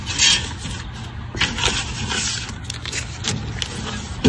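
Paper mail rustling and scraping in the hands in a few short bursts, the loudest about half a second in, over a steady low rumble of wind on the phone's microphone. A short vocal sound comes near the end.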